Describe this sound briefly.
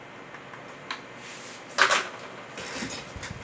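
Handling noises from working on a rubber-tyred RC monster-truck wheel and its hub on a plastic table.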